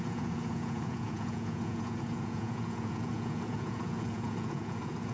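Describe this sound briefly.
CLAAS Crop Tiger 30 combine harvester running steadily while cutting rice, its engine and machinery making a loud, even drone.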